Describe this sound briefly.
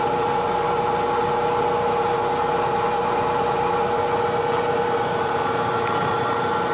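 Machine-tool spindle motor running steadily with a whine while drilling a steel sprocket.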